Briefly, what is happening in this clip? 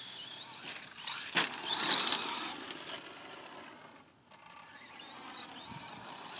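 Team Associated SC10 short-course RC truck's brushless electric motor and drivetrain whining up and down in pitch as the truck speeds up and slows down on dirt.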